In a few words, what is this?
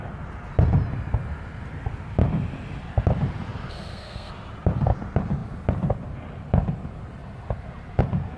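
fireworks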